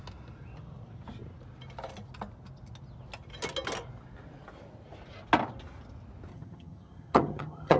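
Old Edelbrock 1406 carburetor being worked free of its linkage and lifted off the intake manifold: light metallic rattles and clicks, with a sharp knock a little past the middle and two more near the end.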